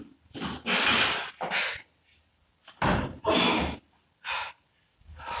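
A man's hard, gasping breaths from exertion while lifting a heavy barbell overhead: about seven short forceful puffs, several in quick pairs.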